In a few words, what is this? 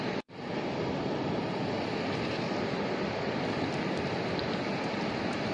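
wind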